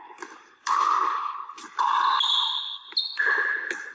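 Pickleball paddles striking the plastic ball during a rally: three sharp pops about a second apart, each with a short ring that echoes in a gym, with fainter ticks between them.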